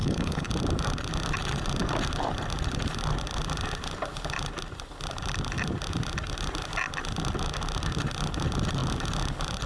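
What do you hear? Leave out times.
Bicycle riding over a rough, overgrown dirt track through tall grass: a steady rushing noise of tyres, grass and wind on the microphone, with scattered clicks and rattles from the bike.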